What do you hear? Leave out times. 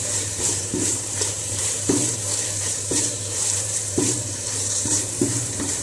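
Coriander-leaf paste sizzling in mustard oil in a nonstick pan on low heat, cooking off its water, while a plastic slotted spatula stirs and scrapes it in repeated strokes.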